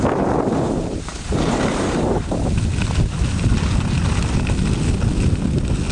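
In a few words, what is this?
wind noise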